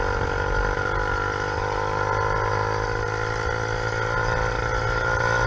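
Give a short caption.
YD100 two-stroke engine with a window piston running steadily on a motorized bicycle.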